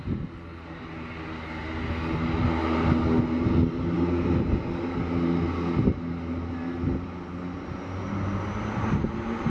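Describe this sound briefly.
ATR turboprop airliner's engines and propellers running as it moves past on the ground.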